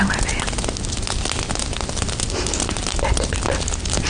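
Fingers handling a glitter-topped prop dragon egg close to the microphone: a rapid, irregular run of small taps, clicks and scratchy crackles.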